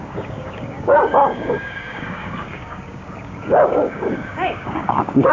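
A dog barking and yipping in two short bouts, one about a second in and another from about four seconds in.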